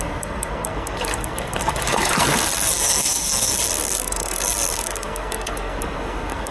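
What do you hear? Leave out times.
A hooked fish thrashing at the water's surface while it is landed.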